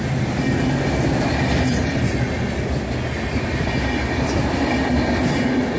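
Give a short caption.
Passenger coaches of a long Indian Railways express rolling past at close range: continuous wheel rumble and clickety-clack over the rail joints, with a thin wheel squeal.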